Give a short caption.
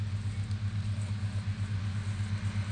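A steady, low engine-like hum with a quick, even pulsing beat, like a motor idling.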